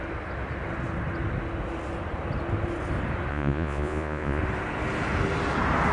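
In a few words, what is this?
jet engine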